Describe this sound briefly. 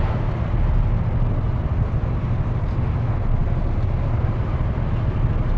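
Motorcycle engine idling with a steady low drone.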